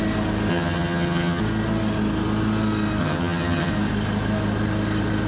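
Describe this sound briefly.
Commercial lawn mower engine running steadily at speed while the mower moves along and cuts grass.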